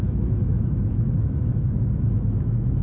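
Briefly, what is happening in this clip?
Steady cabin noise of an Airbus A340-300 on final approach, heard from a window seat over the wing: a loud, even low rumble of engine and airflow noise, with a few faint clicks scattered through it.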